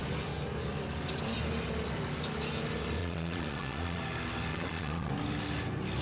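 Several front-wheel-drive demolition derby cars' engines running hard and revving up and down together, with a few sharp knocks from the cars ramming one another about one to two and a half seconds in.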